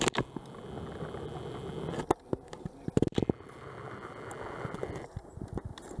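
Gloved hands cleaning debris off a magnet-fishing magnet: rustling and scraping with a run of sharp clicks and knocks, the loudest cluster about halfway through.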